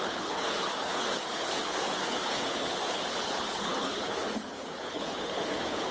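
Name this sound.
floodwater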